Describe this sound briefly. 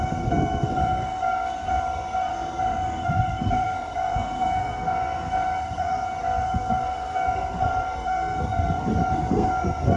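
Japanese railway level-crossing alarm ringing steadily as a train approaches, with wind gusting on the microphone.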